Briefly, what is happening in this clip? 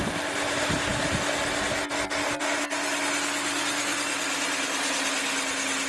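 SIP Hydroptic 8 jig borer running with its boring bar cutting a cylinder of an AMC/Jeep 258 inline-six block: a steady machine hum with an even hiss.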